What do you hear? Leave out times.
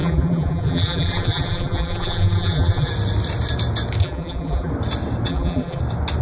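Gritty rustling and trickling of granular bonsai soil being worked into a pot.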